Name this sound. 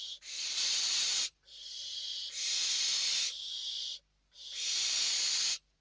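barn owl chick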